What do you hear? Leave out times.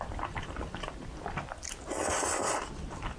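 Close-miked eating of kimchi bibim guksu.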